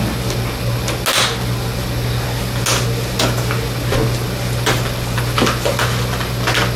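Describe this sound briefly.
Plastic screen bezel of a Gateway NE56R27U laptop being pried off by hand: irregular clicks and snaps as its clips let go, a few sharp ones and many small ones, over a steady low hum.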